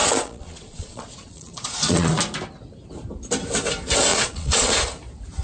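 Metal shovel scraping and scooping old straw bedding and manure off a dirt stall floor: a series of separate scrapes with short pauses between them, the loudest about one and a half seconds in.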